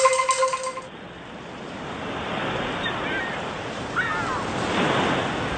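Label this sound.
angklung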